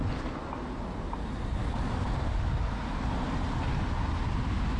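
Wind rushing over the microphone of a camera carried on a moving electric unicycle: a steady low rumble with a thinner hiss above it.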